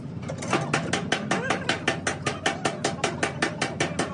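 Hammer striking the car's body metal in quick, even blows, about six a second. The blows start just under a second in and stop shortly before the end.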